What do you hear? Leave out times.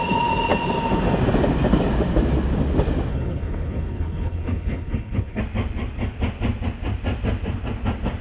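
Steam locomotive hauling a freight train and working hard, its exhaust beating steadily and rapidly.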